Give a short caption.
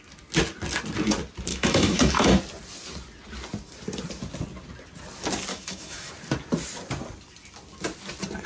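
Large cardboard shipping box being cut and opened by hand.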